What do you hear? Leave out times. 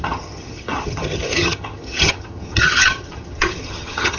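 Steel pointing trowel scraping and tapping on brick as mortar is spread into a bed joint, in a series of short, irregular scrapes and clicks.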